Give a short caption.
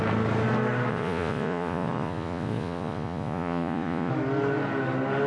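Several 1660 Modified stockcars racing together on a dirt oval. Their engines overlap, each rising and falling in pitch as the drivers rev through the corners and lift off.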